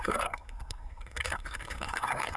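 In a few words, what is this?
water splashing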